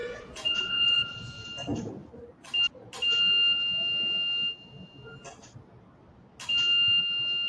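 Electrosurgical (diathermy) generator's activation tone: a steady high beep sounding three times, short near the start, about a second and a half in the middle, and again from about six and a half seconds in, each sounding while current is applied to cauterize tissue.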